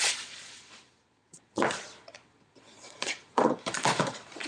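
Hands opening a 2012 Panini Playbook Football trading-card box: a sharp knock about two seconds in and two more close together near the end, with light scraping and rustling of the cardboard between them.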